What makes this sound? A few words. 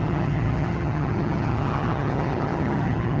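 aircraft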